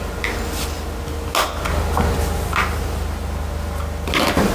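Plastic makeup containers and items clicking and clacking as they are handled: a handful of sharp clicks, the loudest about one and a half seconds in, with a small cluster near the end.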